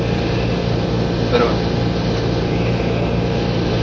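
Steady hiss and low hum of an open spacecraft air-to-ground radio channel between transmissions, with a brief faint voice fragment about one and a half seconds in.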